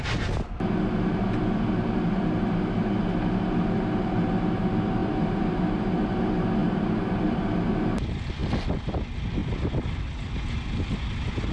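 Tractor engine running steadily while pulling a corn planter. About seven and a half seconds in, the steady engine note drops away and rougher rushing noise takes over.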